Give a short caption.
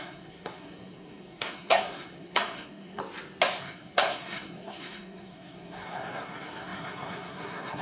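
A thin spatula knocking and scraping against a ceramic dish while chocolate chunks are mixed into cake batter.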